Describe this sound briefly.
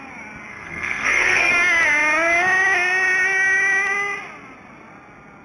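HPI Savage nitro RC truck's small two-stroke glow engine revving at high, wavering pitch as it drives across grass.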